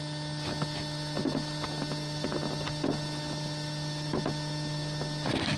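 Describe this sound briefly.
A steady low electrical hum.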